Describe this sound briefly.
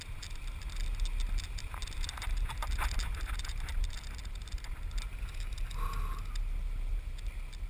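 Steady low rumble of a harpoon fishing boat's engine running at slow speed under way, with wind and water noise over it.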